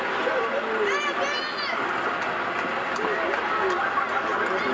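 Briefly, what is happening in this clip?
Heavy lorry engine running as a fairground transport lorry comes down the road and passes close by, under continuous crowd chatter.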